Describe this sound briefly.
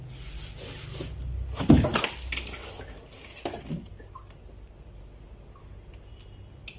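Handling noise.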